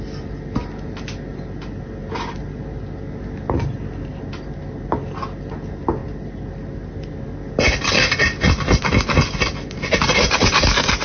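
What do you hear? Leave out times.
Wooden spatula scraping and knocking against a wok as fried rice is scraped out of the pan.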